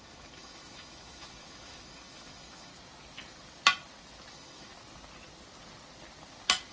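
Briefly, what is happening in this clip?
Plantain slices deep-frying in plenty of hot oil, a steady bubbling sizzle.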